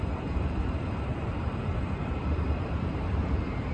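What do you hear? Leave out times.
Steady street traffic hum.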